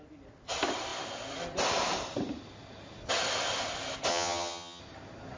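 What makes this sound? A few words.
impact wrench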